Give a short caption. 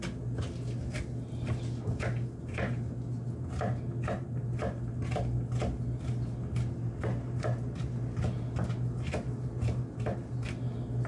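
A chef's knife chopping garlic cloves on a plastic cutting board.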